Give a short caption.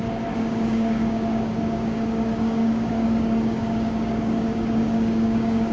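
Steady hum of a kitchen appliance motor, a low even drone.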